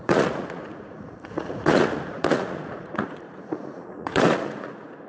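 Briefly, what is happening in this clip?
New Year fireworks exploding in the air.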